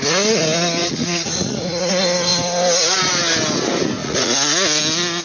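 Minicross motorcycle engine revving hard and easing off several times as the bike rides the track, its pitch rising and falling with each throttle change. About five seconds in it drops to a quieter, more distant running.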